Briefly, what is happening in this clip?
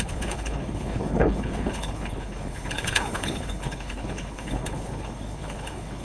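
Open military Jeep driving on a rough forest road: its engine and road noise run steadily, while the body and fittings rattle and knock over the bumps.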